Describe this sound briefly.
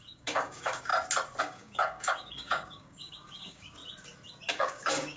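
A small flock of free-range chickens clucking and squawking in clusters of quick, sharp calls.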